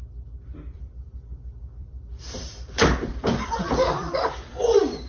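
A loud thud about two and a half seconds in as a performer is thrown down onto the stage floor, followed by loud cries and a second thud near the end.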